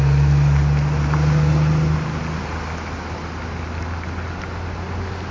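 An electric-hauled train running on the line: a steady rumble with a low hum that drops off about two seconds in, leaving a quieter, even rumble.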